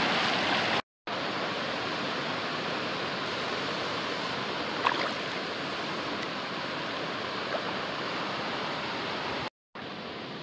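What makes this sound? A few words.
river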